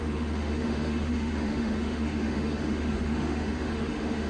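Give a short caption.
Steady low machine hum with a few fixed tones.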